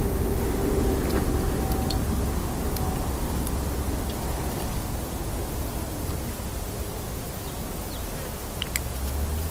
he swaps the batteries fast
Glorieta, NM, USA, June 2018